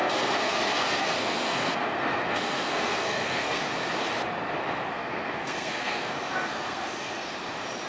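R42 subway train departing an elevated station, its running noise on the rails slowly fading as it pulls away.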